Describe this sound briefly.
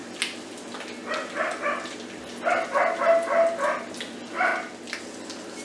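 A small dog barking in short runs of high yaps, several times over.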